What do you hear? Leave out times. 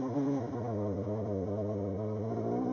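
A two-stroke chainsaw engine running, its pitch wavering rapidly up and down.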